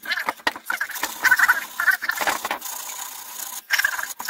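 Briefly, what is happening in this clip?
Hand sanding of a varnished carved wooden piece: abrasive paper rubbed back and forth in quick, uneven scratchy strokes.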